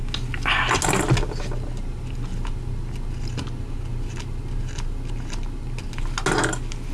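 Pen writing on paper: scattered light clicks and short scratches of the tip on the page, with a steady low hum underneath.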